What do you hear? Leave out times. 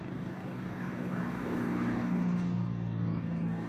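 An engine running steadily.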